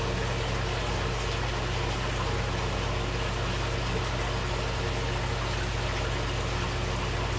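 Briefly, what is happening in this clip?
Steady trickle of water running into a small koi show tub, with a low steady hum underneath.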